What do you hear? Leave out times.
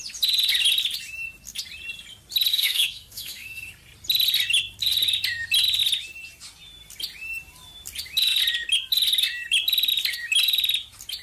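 Prenjak warbler calling noisily.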